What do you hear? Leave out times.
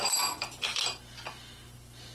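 Small metal parts and a tin being handled and set down on a workbench.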